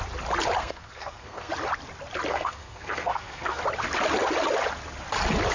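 Water sloshing and lapping, then a hand splashing in shallow water near the end.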